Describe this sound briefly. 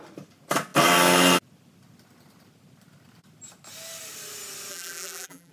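Cordless drill driving galvanized lag screws through caster wheel mounting plates into wood, in several short bursts of the motor.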